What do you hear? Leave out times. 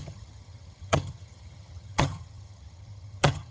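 An axe chopping into an old wooden plank lying on the ground.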